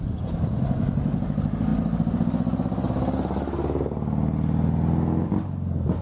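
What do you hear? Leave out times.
Heavy truck engines passing on a wet road, one rising in pitch as it accelerates.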